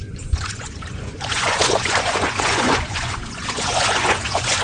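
Shallow muddy water splashing and sloshing as someone wades through it, starting about one and a half seconds in and going on in irregular splashes.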